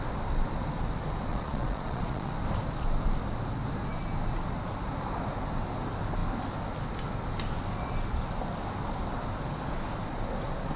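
Woodland ambience: a steady, high-pitched insect trill over a faint low rumble and hiss, with a few faint ticks.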